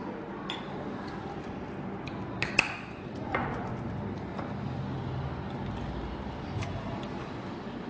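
Small metal potato masher pressing boiled potatoes in a ceramic bowl, with scattered light clinks of metal against the bowl.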